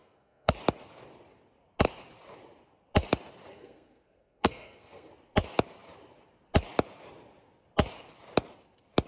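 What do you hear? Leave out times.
Consumer firework cake firing its aerial shots.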